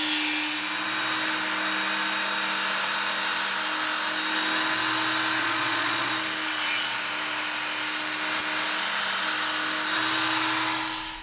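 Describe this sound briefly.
Work Sharp knife and tool sharpener's electric belt motor running steadily, with the abrasive belt grinding the edge of an axe in stretches, which adds a harsher hiss over the motor's hum.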